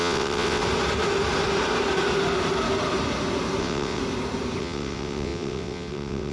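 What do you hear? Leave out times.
A standing ChS4T electric locomotive humming steadily, with one strong held tone in the hum.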